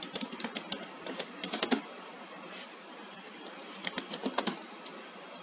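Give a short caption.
Typing on a computer keyboard.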